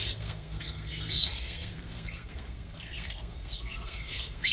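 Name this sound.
lovebird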